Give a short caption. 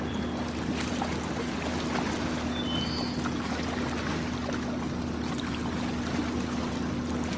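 Motorboat under way at a steady speed: the engine runs with an even hum while water rushes along the hull.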